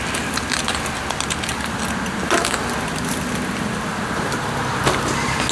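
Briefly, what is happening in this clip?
A few sharp clicks and knocks from a loaded touring bicycle as it is handled and set rolling.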